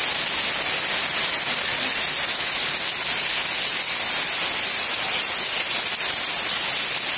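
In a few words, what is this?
rain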